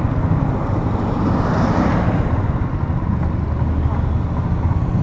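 Motorcycle engine running steadily while riding along a road, with wind and road noise mixed in.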